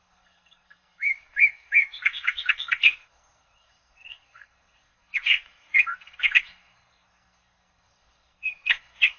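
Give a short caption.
A songbird singing.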